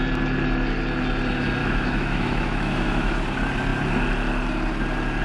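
Kawasaki Versys-X 250's parallel-twin engine running steadily at a cruise, heard from a camera on the bike itself, mixed with wind and road rush.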